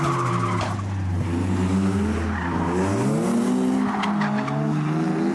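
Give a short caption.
A car's engine revving hard.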